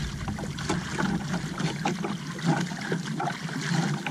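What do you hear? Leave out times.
Seawater lapping and splashing against a small outrigger canoe's hull.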